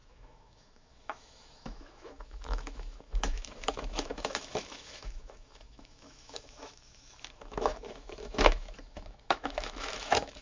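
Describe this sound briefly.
Plastic shrink wrap being torn and crinkled off a trading card box, and foil card packs being handled and stacked, in irregular bursts of crinkling with short pauses between.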